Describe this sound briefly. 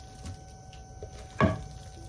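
A wooden spoon scraping a soft codfish-and-onion mixture out of a nonstick frying pan into a glass baking dish.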